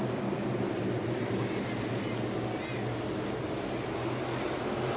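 A pack of NASCAR Cup Series stock cars' V8 engines running around the oval, a loud, steady drone with no big changes in pitch.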